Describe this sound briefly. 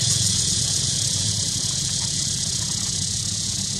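Steady outdoor background noise: a continuous high-pitched drone over a low, even rumble like an idling engine, with no distinct calls or impacts.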